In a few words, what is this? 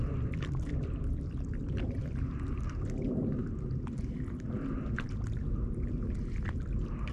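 water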